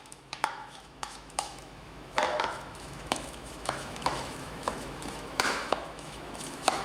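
Spoon clicking and scraping irregularly against a plastic bowl while mixing minced mutton with ground onion.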